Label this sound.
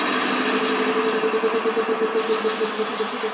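locomotive compressor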